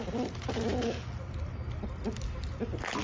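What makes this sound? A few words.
chicken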